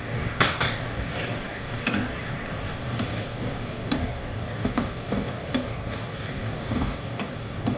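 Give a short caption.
Pork and red bell pepper frying in a sauce in a pan, with a steady sizzle, while a wooden spatula stirs and scrapes the pan in irregular clicks and knocks.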